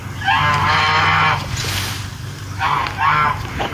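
Farmyard birds giving loud honking calls: one long call about half a second in, then several shorter calls near the end.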